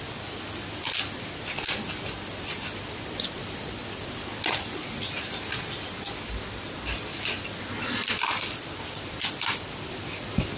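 Light, scattered clicks and taps of a fingertip on a plastic tub, irregular and well spaced, with a quick run of several clicks about eight seconds in. Otherwise near silence.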